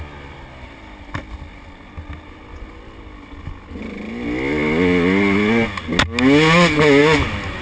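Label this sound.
dirt bike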